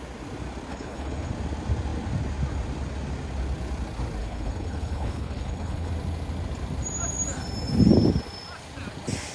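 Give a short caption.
Heavy city traffic with a refuse truck and a double-decker bus running close by, a steady low engine rumble.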